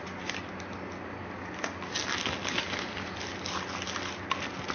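Plastic wrapping crinkling as it is pulled off a new deck of tarot cards, with a few light clicks. The crinkling is quiet at first and grows busier after about two seconds.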